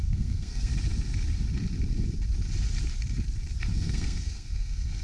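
Skis sliding and scraping over snow, a hiss that swells and fades a few times with the turns, over a heavy rumble of wind on the camera microphone.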